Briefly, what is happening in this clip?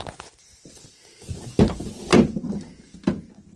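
A few dull knocks and clunks.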